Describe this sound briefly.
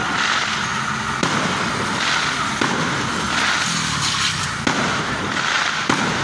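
Fireworks going off in a continuous barrage.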